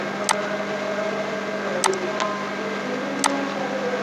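Computer mouse clicking: four sharp single clicks, two of them close together about two seconds in, over a faint steady hum.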